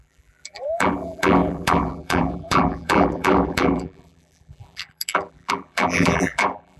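Hammer blows on a steel drift held against the gear train of a ZS1115 diesel engine: about eight strikes at a steady pace, a little over two a second, each ringing briefly. Then lighter irregular metal clinks as tools work on the gears.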